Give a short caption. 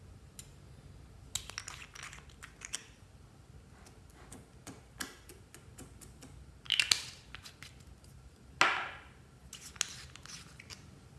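Hands handling small plastic bottles and packets of slime add-ins over a glass dish: scattered crinkling, clicking and tapping in short separate bursts with quiet gaps between.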